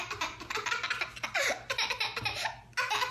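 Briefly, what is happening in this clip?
A young girl laughing hard in a series of high-pitched bursts.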